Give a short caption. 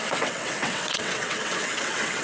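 Tri-ang OO-gauge model train running along the track.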